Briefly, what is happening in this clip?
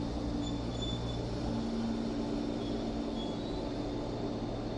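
MTR East Rail Line MLR electric train at the platform, giving a steady hum with low tones that fade in and out.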